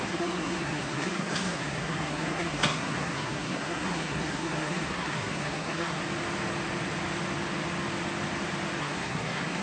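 Kitchen range hood extractor fan running with a steady low hum, and a single light tap about three seconds in.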